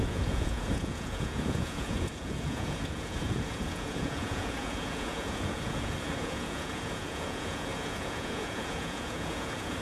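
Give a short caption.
Torrential rain pouring down steadily on lawns, pavement and a wet street.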